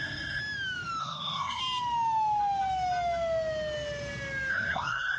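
Police siren wailing over a low rumble: the tone holds high, slides slowly down for about four seconds, then sweeps quickly back up near the end and holds again.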